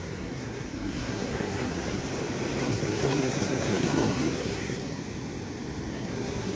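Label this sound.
surf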